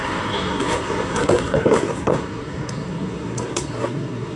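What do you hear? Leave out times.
Clicks and clacks from handling the box magazine of a spring-powered airsoft pump-action shotgun.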